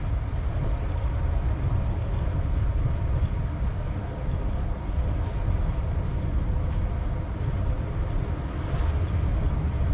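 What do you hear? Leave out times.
Steady low wind rumble on an action camera's microphone during a bicycle ride, with a faint steady whine underneath and a few brief clicks.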